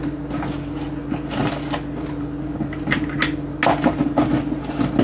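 Spice containers being handled at the pot: light taps and small clicks, with one sharper click about three and a half seconds in, over a steady low hum.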